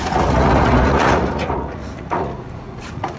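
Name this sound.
lift motor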